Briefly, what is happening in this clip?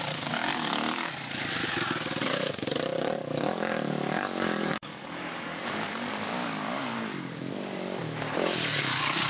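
Four-stroke 450 motocross bikes, a Husqvarna TC 450 and a TM Racing 450 MX-F, ridden hard around a dirt track. The engine note keeps rising and falling with the throttle as they climb, jump and land.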